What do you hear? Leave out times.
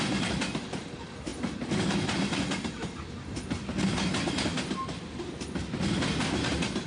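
Freight cars rolling slowly past on jointed track, the steel wheels clacking over the rail joints.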